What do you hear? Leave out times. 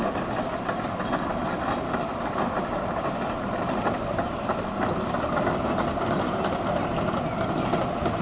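Shay geared steam locomotive working up the track, its exhaust chuffing in a quick, even beat over the clatter of its running gear and steam hiss. It grows steadily louder as it approaches and draws alongside.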